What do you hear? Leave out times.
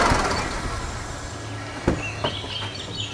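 Land Rover Freelander 2 pulling up.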